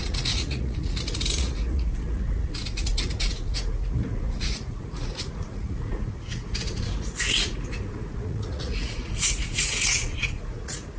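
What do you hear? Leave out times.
Kitchen knife peeling a raw potato by hand: short, soft scraping strokes of the blade through the skin.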